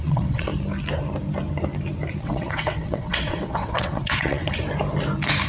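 Close-miked mouth sounds of a person eating boiled egg and curry-soaked rice by hand: wet chewing with a string of short sticky clicks, the loudest a little before the end. A steady low hum runs underneath.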